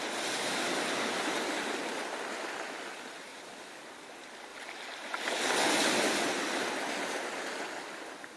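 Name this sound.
ocean waves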